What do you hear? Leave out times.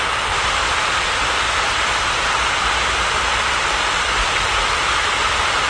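Steady rushing outdoor background noise, an even hiss with no bird calls.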